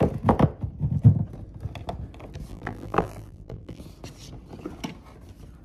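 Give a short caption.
Handling sounds of a cardboard advent calendar box and a small toy train: scattered taps, knocks and rubbing.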